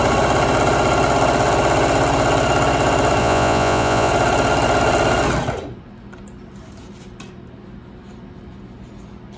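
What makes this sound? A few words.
sewing machine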